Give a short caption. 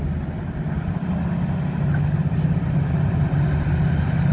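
A train passing on the rails.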